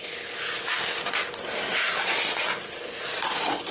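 Paper being peeled off the adhesive surface of a Silhouette cutting mat as the plastic mat is bent back: a few rustling, crackling swells with sharp ticks.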